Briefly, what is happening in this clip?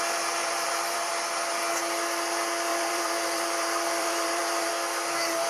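CNC-Step High-Z S-720/T CNC router's spindle running with a small end mill cutting a 1 mm deep pocket into a metal motor-carrier plate under coolant spray. A steady whine and hiss.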